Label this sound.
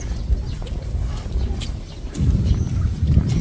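wind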